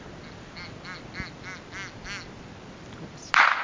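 A duck call sounding a fast series of about seven quacks, followed about three and a half seconds in by a single loud gunshot that rings out and dies away, the loudest sound here.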